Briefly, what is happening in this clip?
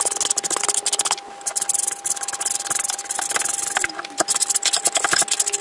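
Paintbrush bristles dry-brushing white acrylic over black-painted wooden panels to distress them: quick, scratchy back-and-forth strokes.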